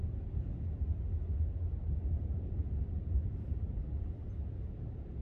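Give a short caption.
Low, steady rumble of distant traffic.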